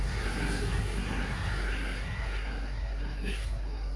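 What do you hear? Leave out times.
A parked vehicle's engine idling with a steady low rumble, heard from inside the cab, while traffic swishes past on the road alongside.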